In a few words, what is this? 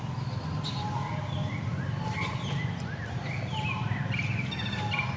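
animal calls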